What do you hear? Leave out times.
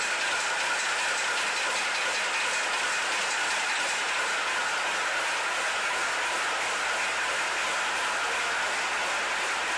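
Praga S5T truck's diesel engine running steadily just after a cold start on a frosty day, loud and unchanging throughout.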